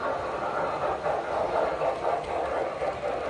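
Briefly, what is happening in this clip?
Standard-gauge tinplate toy train, a steam locomotive pulling passenger cars, running past on the layout's track: a steady rumble and clatter of wheels on the rails.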